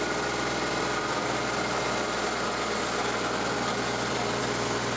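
An engine idling steadily, a constant even hum with no change in speed.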